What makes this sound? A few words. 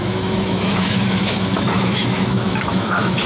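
vacuum cleaner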